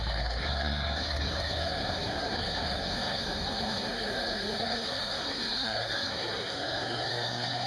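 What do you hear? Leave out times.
Goped GSR 25 gas scooter's small two-stroke engine running under way. Its pitch sinks.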